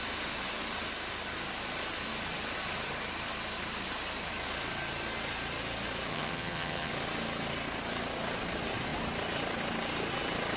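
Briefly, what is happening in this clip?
Light twin-turbine rescue helicopter with a ducted tail rotor at close range, its turbines and rotor running up to take-off power.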